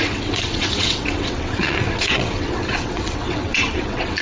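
Biting into and chewing a dumpling wrapped in a sheet of dried seaweed, with scattered short crisp crunches and mouth clicks.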